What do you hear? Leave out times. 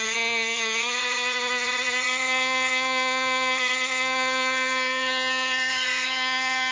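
Cox .049 two-stroke glow engine running flat out with a steady, high buzzing whine while its needle valve is turned.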